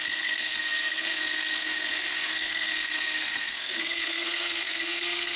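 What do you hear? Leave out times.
Electric drill spinning a homemade chicken plucker, a PVC cap fitted with rubber bungee-cord fingers, running steadily as a chicken is held against the fingers. Its whine dips briefly in pitch a couple of times.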